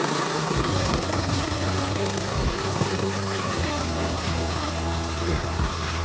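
Steady running rumble of a moving narrow-gauge train, with short knocks, several in close pairs, as the wheels pass over rail joints.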